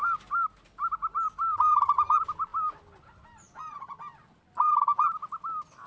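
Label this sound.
zebra dove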